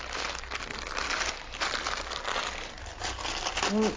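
Steady crinkling and rustling with many small clicks, from things being handled as outfits are brought out.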